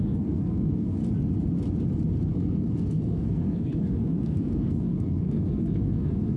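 Airliner cabin noise in flight: a steady, loud, low drone of engines and rushing air.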